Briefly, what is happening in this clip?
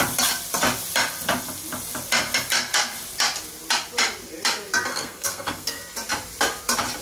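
Perforated metal ladle scraping and clinking against a metal kadai as chopped onions and garlic are stirred, frying in butter with a steady sizzle.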